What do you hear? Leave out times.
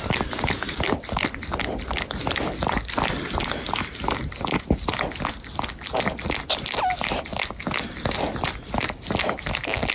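Mother dog licking her newborn puppy.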